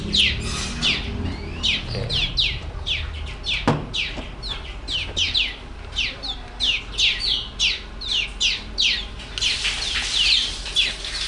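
Small caged finches chirping over and over: short chirps that slide down in pitch, about three a second, getting busier near the end. A single sharp knock comes about three and a half seconds in.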